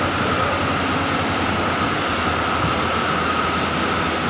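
Steady running machine noise with a high, constant whine and a fast low pulsing underneath, unchanging throughout.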